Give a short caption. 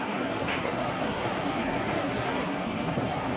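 Airliner jet engines heard across the airfield: a Boeing 777 rolling out after landing.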